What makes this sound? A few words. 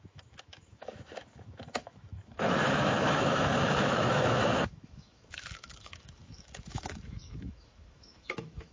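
blender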